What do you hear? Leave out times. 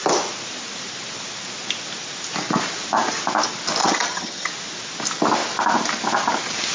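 African grey parrot tugging and flipping a rubber-backed kitchen rug across a tile floor.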